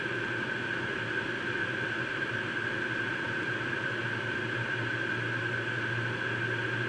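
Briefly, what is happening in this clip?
Steady cockpit noise of a Learjet 35A in high-altitude cruise: the even rush of its Garrett TFE731 turbofans and the airflow, with a steady high-pitched whine.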